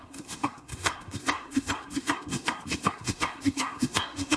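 Kitchen knife rapidly slicing a red onion thin, each cut knocking on the cutting board in a quick, steady rhythm of about five cuts a second.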